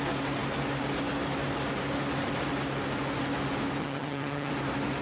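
A vehicle engine running steadily close by: a constant low hum over a loud, even rushing noise.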